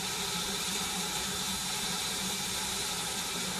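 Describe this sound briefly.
BR Standard Class 4MT 2-6-0 steam locomotive standing.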